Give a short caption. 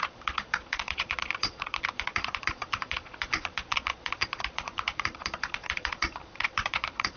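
Continuous typing on an EP84 mechanical keyboard fitted with Akko CS Silver linear switches and LTC LavaCaps KDA-profile double-shot PBT keycaps.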